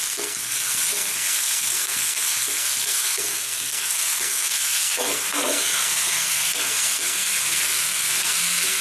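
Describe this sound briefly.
Chopped onions, tomatoes and spices sizzling in oil in a wok as a spatula stirs and scrapes them around the pan. There is a steady hiss, with a few louder scrapes scattered through it.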